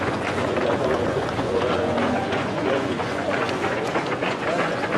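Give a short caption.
Footsteps of many runners on asphalt as a pack passes, a dense, irregular patter of quick steps.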